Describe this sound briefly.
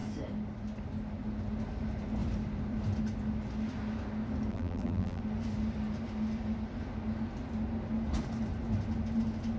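Interior of a city bus pulling away.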